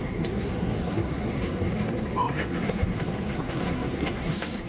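Inside a moving city bus: a steady low drone of engine and road noise, with small rattles and clicks throughout.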